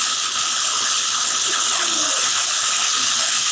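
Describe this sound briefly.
Beef and sliced vegetables frying on a hot grill pan.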